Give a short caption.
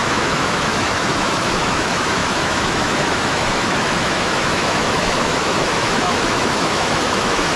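Shallow river whitewater rushing steadily over rock slabs and cascades.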